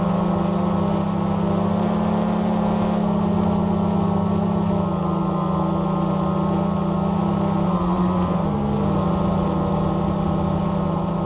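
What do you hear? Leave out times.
Blade 350 QX3 quadcopter's electric motors and propellers humming steadily in flight, recorded from the camera on board; the pitch wavers briefly several times as the motors change speed.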